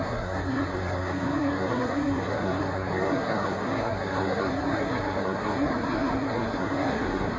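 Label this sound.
vehicle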